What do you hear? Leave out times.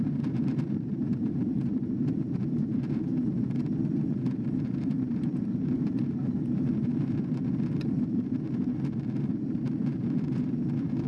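Steady low roar inside the cabin of an Airbus A340-600 climbing after takeoff: its four Rolls-Royce Trent 500 engines and the airflow over the fuselage, unchanging in level.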